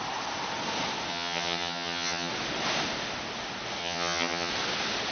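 Gusty wind rushing through bare tree branches: a steady, loud rushing noise that swells about two and a half and four and a half seconds in.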